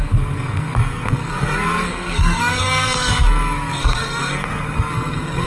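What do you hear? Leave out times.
Snowmobile engine heard from the rider's seat while riding, its revs rising and falling several times over rough, rutted snow, with irregular low buffeting on the microphone throughout.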